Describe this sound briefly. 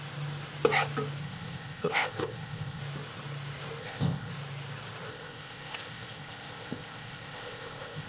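Fried milkfish simmering and sizzling in sauce in a pan, with a steady hiss throughout. A metal spoon clinks and scrapes against the pan now and then as the sauce is spooned over the fish.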